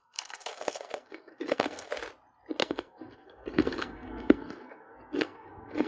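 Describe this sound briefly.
A thick pretzel rod coated in hardened red candy melts being bitten and chewed.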